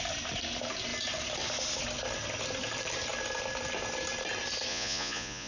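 Hot milky tea poured from a saucepan through a metal tea strainer into a cup: a steady stream of liquid, with a few light clicks.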